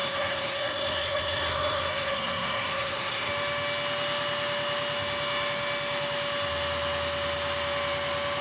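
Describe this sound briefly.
CNC router's spindle motor running at a steady high whine, its bit engraving a pattern into a sheet as the gantry moves the head.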